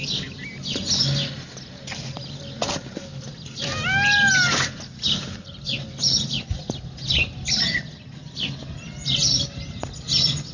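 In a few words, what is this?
birds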